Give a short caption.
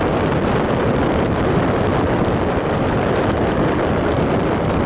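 Steady rushing road and wind noise of a car travelling at highway speed, heard from inside the car, with no change in level throughout.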